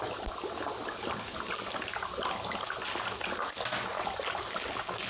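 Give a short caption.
Dry ice bubbling and popping in water inside plastic cups.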